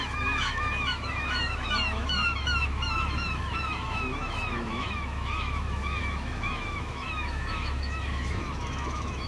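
Many seabirds calling at once, a dense unbroken chorus of short overlapping calls, over the low steady hum of the boat's engine.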